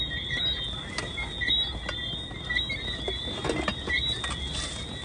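Steady, high-pitched chirring of night insects, with scattered light clicks and clinks as metal pot lids are handled.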